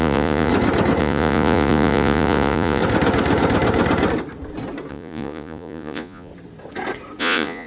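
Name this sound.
embroidery machine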